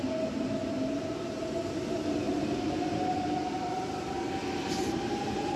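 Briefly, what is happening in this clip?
ICE high-speed train moving along the platform: steady rumble of the train with a motor whine that rises slowly in pitch as it gathers speed.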